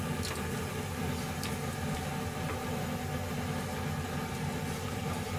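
Steady low mechanical hum, with a few light metal clinks of cookware right at the start and once more about one and a half seconds in.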